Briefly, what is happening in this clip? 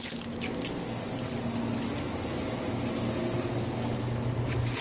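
Kitchen handling noises.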